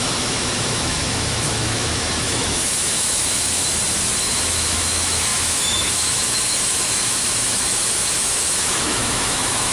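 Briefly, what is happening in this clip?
Loud, steady industrial machinery noise in a steel fabrication shop.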